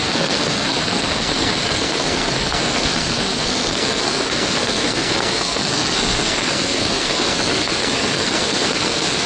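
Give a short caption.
Steady rain falling on an umbrella held just overhead and on the wet road around it, an even, unbroken sound of dense drops.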